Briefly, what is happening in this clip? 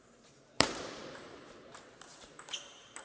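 Table tennis rally.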